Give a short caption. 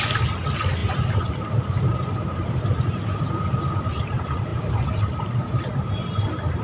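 Swimming-pool water sloshing and trickling at the pool edge as a swimmer moves through it, over a steady high thin tone.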